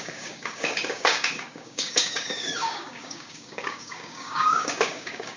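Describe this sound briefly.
A dog working a round plastic treat-puzzle toy: repeated plastic clicks and knocks as it noses and licks at the compartments, mixed with snuffling.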